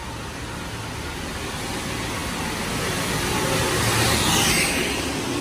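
Metro-North M3A electric multiple-unit train pulling into the station and rolling past close by. Its rumble grows steadily louder, peaking about four seconds in with a brief hiss as the cars pass.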